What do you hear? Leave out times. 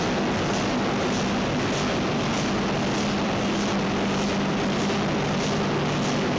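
The H.C. Ørsted diesel engine, a giant 1933 power-plant diesel, running steadily and very loudly.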